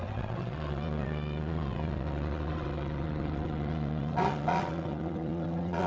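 Engines of an antique fire engine and an old Ford pickup running as they roll slowly past, the engine pitch rising early on, then two short toots of a vehicle horn a little over four seconds in.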